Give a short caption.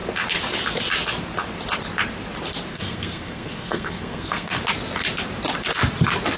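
Irregular soft crunches, clicks and rustles from young kittens moving and crunching about on a blanket.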